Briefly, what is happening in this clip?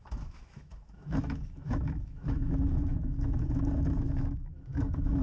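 Drivetrain and wheels of a 1/14 RC semi-truck hauling a loaded lowboy trailer over concrete, heard from a camera riding on the trailer: a steady hum over a rolling rumble.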